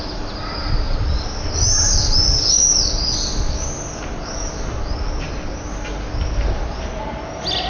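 Small birds chirping in a run of quick, high, arching calls, busiest about one and a half to two and a half seconds in, over a low background rumble.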